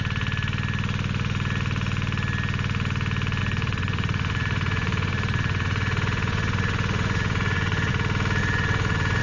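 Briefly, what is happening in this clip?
Pasquali two-wheel walking tractor running steadily under load while its rotary tiller works the soil between artichoke rows.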